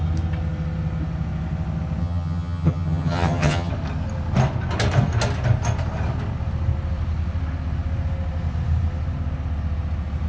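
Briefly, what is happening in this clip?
Excavator's diesel engine running steadily.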